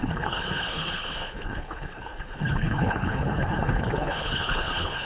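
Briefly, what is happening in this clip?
Scuba diver breathing through a regulator.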